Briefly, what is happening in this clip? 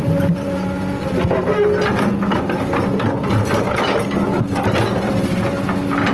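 Kobelco crawler excavator's diesel engine running steadily under load, with frequent clanks, knocks and scraping as the steel bucket digs into rocky soil.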